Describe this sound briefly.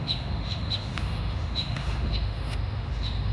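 Birds chirping in short, high notes repeated all the way through, over a steady low rumble, with a few sharp ticks.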